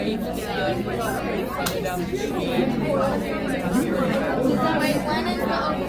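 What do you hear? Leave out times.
Many students talking at once in a classroom: overlapping, indistinct chatter with no single voice standing out.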